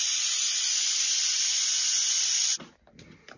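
Loud, steady hiss from the cooking vessel, like steam or hot fat, cutting off suddenly about two and a half seconds in, followed by a few faint clicks.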